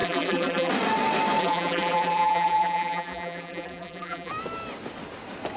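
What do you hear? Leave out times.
Steam locomotive working hard with fast, even exhaust chuffs while its whistle sounds the grade-crossing signal: two long blasts, one short, one long.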